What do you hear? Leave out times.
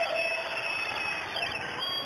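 Electric ducted-fan model jet (EF2K) flying, its whine climbing and falling in pitch with the throttle over a rushing air noise.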